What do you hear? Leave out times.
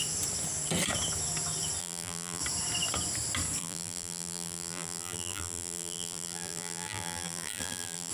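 Steady, high-pitched chorus of insects. Scattered sharp knocks and clicks and short, faint chirps come through now and then.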